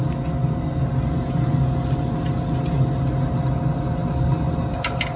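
Two-stage gas furnace running on first stage: a steady motor hum with a low drone and a higher steady tone. Two light clicks come near the end.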